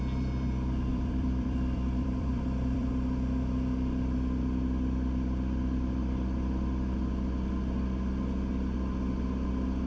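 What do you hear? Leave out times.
Single-engine light airplane's piston engine and propeller running steadily in cruise, heard inside the cockpit as a constant drone.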